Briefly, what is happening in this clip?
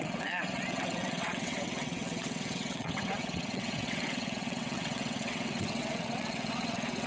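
A steady low engine hum with scattered faint knocks and distant voices.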